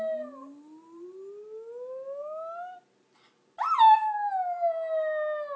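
A small dog howling along to a vocal warm-up: a howl sliding down in pitch at the start, then, after a long upward vocal slide of the warm-up exercise, a louder, long howl from about three and a half seconds in that starts high and slowly sinks.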